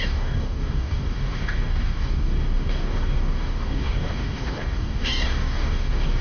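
Two short, high animal cries about five seconds apart, each sliding up and back down in pitch, over a steady low rumble.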